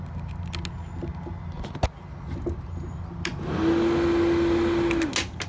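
A few sharp clicks, then a 12 V car radiator fan's electric motor runs with a steady whirring hum for about a second and a half, about three and a half seconds in, and cuts off suddenly: a first attempt at powering it that didn't work.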